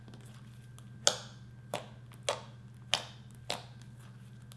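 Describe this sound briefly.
Fingers pressing into and pulling out of thick, glossy slime, making a series of sharp, sticky pops and clicks as air pockets burst, about fourteen at an uneven pace.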